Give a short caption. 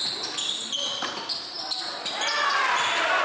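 Live basketball game sound echoing in a gym: the ball bouncing on the hardwood court, with voices of players and spectators.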